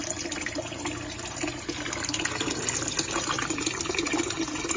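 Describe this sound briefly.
A steady stream of water pouring from an outlet pipe into a koi pond and splashing on the surface.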